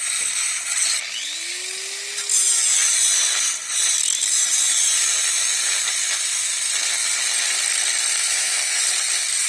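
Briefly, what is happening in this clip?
Ryobi angle grinder cutting through a bike lock: a loud, high-pitched grinding screech, with the motor's pitch sagging and recovering again and again as the disc bites into the metal.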